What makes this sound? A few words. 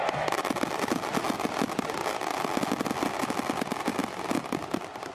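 firecrackers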